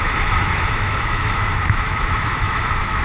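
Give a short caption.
Snowboard sliding and carving through wet slush, a steady sloshing hiss, with low wind rumble on the microphone.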